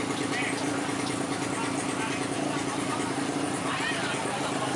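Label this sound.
motorcycle engine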